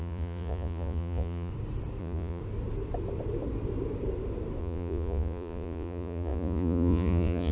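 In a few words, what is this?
wind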